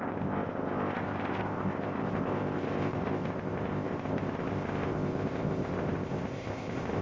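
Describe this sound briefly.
Wind blowing hard across the microphone, a steady loud rush and rumble, with surf washing on the beach behind it.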